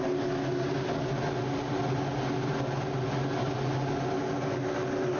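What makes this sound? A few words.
furnace burner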